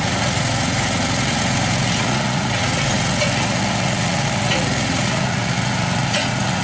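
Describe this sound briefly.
Engine of a Terramite T7 compact tractor-loader-backhoe running steadily while the backhoe boom and bucket are worked.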